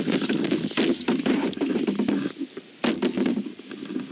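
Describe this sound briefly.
Trail camera being pawed and knocked about by an animal, heard through its own microphone: scattered sharp knocks on the housing.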